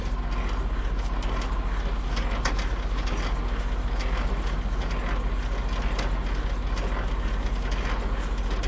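Semi-trailer landing gear being cranked up by hand: the crank and gearbox click and rattle steadily with each turn, over a steady low drone.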